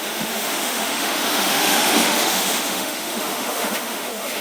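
Small sea waves washing onto a sandy shore, swelling to a peak about two seconds in and then easing off.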